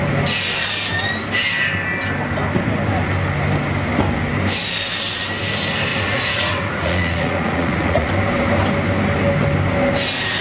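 Log segment sawing machine running with a steady motor hum while its saw cuts through raw logs three times, each cut a loud rasping hiss lasting a second or one and a half, about a half seconds in, midway and near the end.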